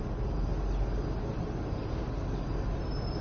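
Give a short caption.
Steady outdoor background: a low rumble and hiss.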